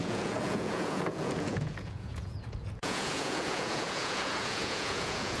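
Wind rushing on the microphone by the sea, a steady noisy roar with the wash of the shore under it. It thins out briefly, then comes back suddenly and brighter about halfway through.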